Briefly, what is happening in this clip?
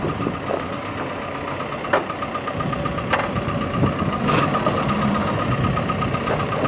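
2013 Caterpillar 420F backhoe loader's diesel engine idling steadily, with a constant high whine over the engine note and a few sharp clicks.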